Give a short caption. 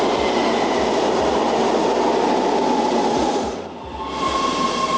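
LA Metro subway train of Breda A650 heavy-rail cars pulling into an underground station.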